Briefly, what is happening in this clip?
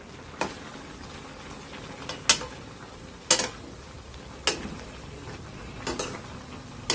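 Metal ladle stirring vegetables in a wok, scraping and knocking against the pan about a dozen times at uneven intervals, over a low steady sizzle from the simmering pan.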